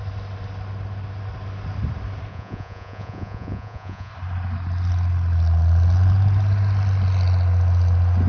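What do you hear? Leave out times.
International 606 tractor's engine running steadily under load while pulling a three-bottom plow.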